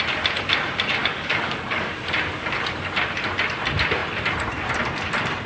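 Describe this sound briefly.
Shipyard noise: rapid, irregular metallic knocking and clatter over a steady hiss.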